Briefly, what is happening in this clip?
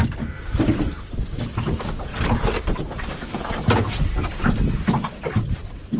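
Wind buffeting the microphone and water against a small boat's hull, with scattered knocks from people moving about on board. No engine is running.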